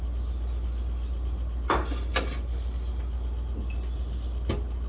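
Eating noises over a plate: a few sharp clicks and knocks, the loudest about two seconds in, over a steady low hum.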